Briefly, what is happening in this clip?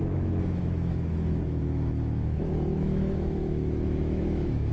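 KTM motorcycle engine under way, its pitch rising and falling with the throttle.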